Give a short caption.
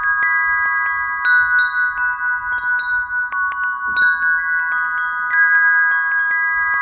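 Brass wind bell, a string of small bell-shaped brass cups, ringing as it sways.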